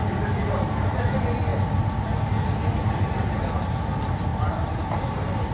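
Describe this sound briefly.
Steady low hum and hiss of a large store's indoor ambience.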